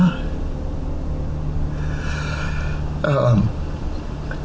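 A man crying: short breathy catches of breath, then a louder sob that falls in pitch about three seconds in.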